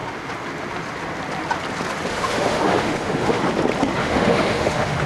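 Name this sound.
vehicle engine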